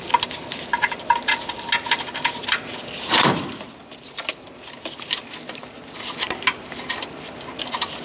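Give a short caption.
Scattered clicks and light rattles of a car's wiring harness, its plastic connectors and push-on retainers being handled and snapped into place in an engine bay.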